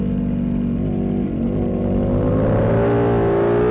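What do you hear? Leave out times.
Ducati Panigale V4 R's V4 engine at racing speed, heard onboard with wind rush.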